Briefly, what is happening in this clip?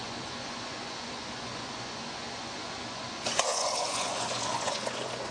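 Steady low hum.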